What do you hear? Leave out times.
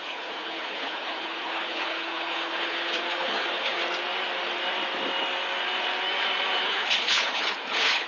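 Subaru Impreza WRX STI rally car's turbocharged flat-four engine, heard from inside the cabin, revving hard and shifting repeatedly at full stage pace on snow, its pitch climbing and dropping with each gear change over steady road noise. Several sharp knocks cut through.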